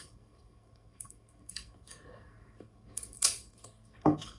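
Close-miked eating sounds: a handful of short, sharp cracks and clicks of a shellfish claw's shell being cracked and picked apart, with some chewing. The loudest crack comes about three and a half seconds in.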